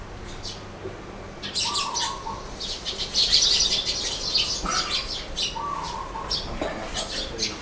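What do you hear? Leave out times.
A small flock of Eurasian tree sparrows chirping around a feeder.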